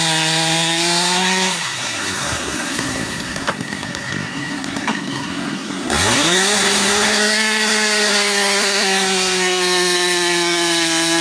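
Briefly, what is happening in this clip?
Two-stroke chainsaw cutting through blocks of mulberry wood, running at full throttle in three long stretches and dropping back toward idle between them.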